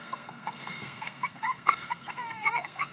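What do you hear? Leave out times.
Pekingese puppies whining.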